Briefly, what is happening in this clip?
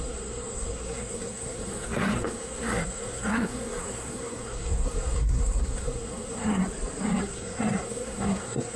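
Honey bees buzzing around an open Langstroth hive, mixed with scattered clicks and knocks of hive boxes and frames being handled.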